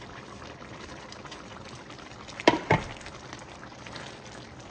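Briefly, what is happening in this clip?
Pork stew in green salsa simmering in a stainless steel pan, a steady soft bubbling, over low heat.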